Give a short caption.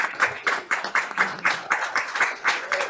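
Audience applauding.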